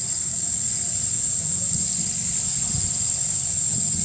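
Steady, high-pitched drone of insects in the forest, with a fainter pulsing note beneath it, over a continuous low rumble.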